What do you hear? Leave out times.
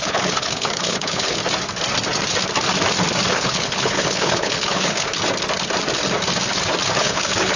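Heavy rain and hail pelting the car's roof and windshield, heard from inside the cabin: a dense, steady rush of countless small hits that never lets up.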